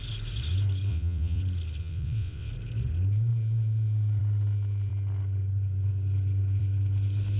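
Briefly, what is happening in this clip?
Honda CRX four-cylinder engine driven hard on a race track.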